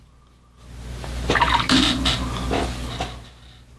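Paintbrush swished in a bucket of rinse water, with a sharp tap against the container near the middle; the splashing swells about a second in and dies away before the end.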